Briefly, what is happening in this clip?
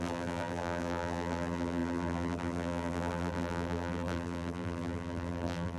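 A Class 37 diesel-electric locomotive, its English Electric V12 diesel engine running, passes close at the tail of a passenger train and moves away, along with the train's wheels running on the rails.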